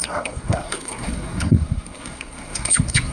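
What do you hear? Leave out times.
Great tits and blue tits at a wooden feeder: repeated wingbeat flutters and low thuds as they land and take off, with sharp clicks of pecking and perching.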